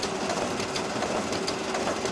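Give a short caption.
Steady crackling, grinding machine noise over a constant hum, typical of an office photocopier running.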